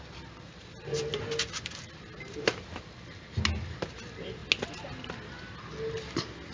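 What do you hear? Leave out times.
Badminton rackets striking a shuttlecock in a rally.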